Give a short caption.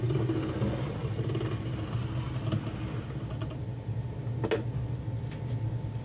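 Hornby Class K1 OO gauge model steam locomotive running slowly on its test track: a steady low whir of the small electric motor and gears.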